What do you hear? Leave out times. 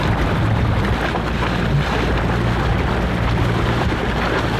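Wind buffeting the microphone over the rush of water and wake alongside a moving sailing yacht.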